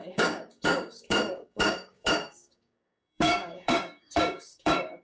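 Wooden spoons used as drumsticks beating a home-made kitchen drum kit of metal pans and a colander, each strike ringing briefly. Two phrases of six strikes, about two a second, in the rhythm of "I had toast for breakfast", with a short pause between them.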